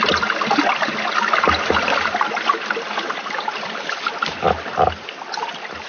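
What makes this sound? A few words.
creek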